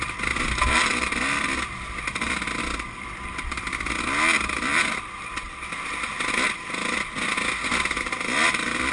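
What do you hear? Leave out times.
Dirt bike engine revving up and down over and over as the throttle is worked on a rough, rocky trail, heard close up from the bike itself, with occasional knocks from the bike hitting rocks.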